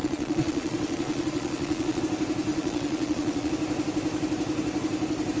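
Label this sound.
power screwdriver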